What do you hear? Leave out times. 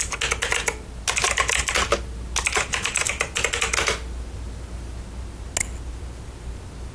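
Typing on a computer keyboard in three quick runs of keystrokes.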